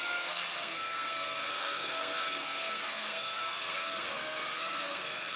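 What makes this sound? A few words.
circular saw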